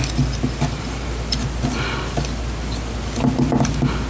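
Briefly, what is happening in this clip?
Hard plastic toy parts clicking and knocking as they are handled.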